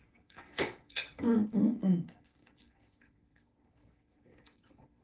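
Close-miked mukbang eating sounds: wet chewing and mouth noises, with a sharp click about a second in and a short wordless vocal sound just after it.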